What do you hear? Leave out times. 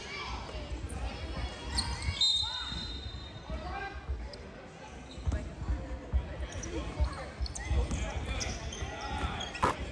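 A basketball dribbled on a wooden sports-hall court, with repeated bounces and players' and spectators' voices echoing in the large hall.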